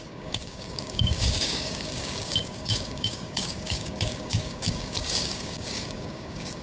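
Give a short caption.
Dry fallen leaves rustling and crunching and a canvas shelter sheet being handled as it is pitched over a log, in irregular bursts.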